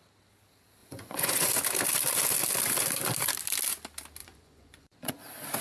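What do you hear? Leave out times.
Handling noises.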